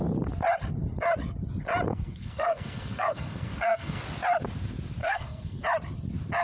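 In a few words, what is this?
dog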